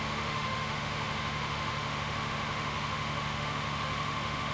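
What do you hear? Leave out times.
Truck-mounted crane's diesel engine running at raised revs while the boom lifts a roof panel.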